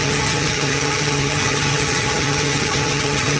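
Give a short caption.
60 W CO2 laser engraver running while it engraves wood: a steady machine hum under a constant airy rush, with no breaks or changes.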